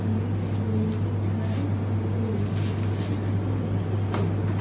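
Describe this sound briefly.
Cloth helmet bag rustling and a boxed helmet being handled as it is lifted out and the bag pulled off, with a couple of light clicks. A steady low hum sits underneath.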